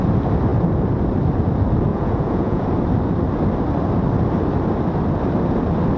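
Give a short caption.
Paramotor in flight: the backpack engine and propeller run steadily under a loud, constant wind rush on the microphone.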